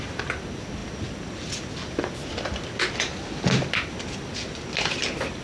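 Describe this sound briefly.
Handling noises from a leather handbag and paper banknotes: a scatter of short, irregular clicks and paper rustles as the bag is opened and notes are taken out and flicked through.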